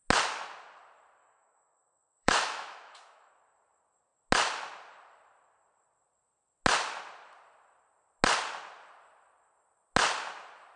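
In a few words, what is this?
pistol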